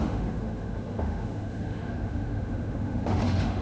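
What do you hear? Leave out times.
Old KONE traction elevator car travelling in its shaft: a steady low running hum with a few faint clicks and rattles.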